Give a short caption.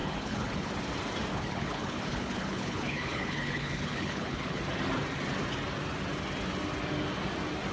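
Veneer drying line and peeling machinery running: a steady, dense machine noise without distinct knocks, with faint hum tones coming and going.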